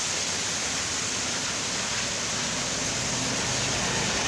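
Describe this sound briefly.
Steady rain falling on a wet asphalt street, with motor vehicles passing along the wet road.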